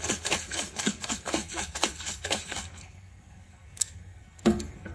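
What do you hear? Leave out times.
Glass mason jar being handled, with a quick run of small clicks and taps.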